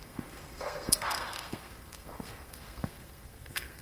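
Footsteps on brick paving, a steady walking pace of roughly one step every two-thirds of a second. A louder scuff or rustle comes about a second in.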